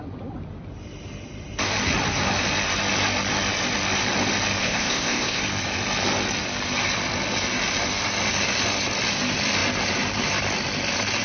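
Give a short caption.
3000 W handheld laser cleaning head firing on a painted metal workpiece, stripping the paint off.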